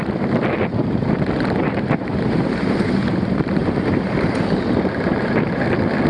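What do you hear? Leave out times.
Steady wind rushing over the microphone of a camera on a moving motorcycle, with a low engine hum coming and going underneath.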